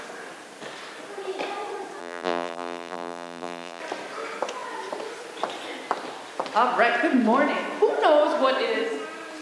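Children's footsteps and light taps on a hard floor with faint murmuring as they settle, then from about six and a half seconds in, a voice speaking clearly and loudly.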